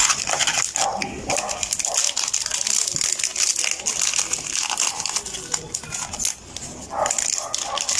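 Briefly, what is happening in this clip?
Foil Yu-Gi-Oh booster pack wrapper being torn open and crinkled in the hands.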